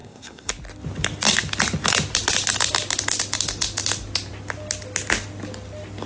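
Fingernails tapping and scratching quickly on an iPhone 12 box and its wrapping, a fast run of light clicks. It starts about half a second in, is densest over the next couple of seconds, then thins out near the end.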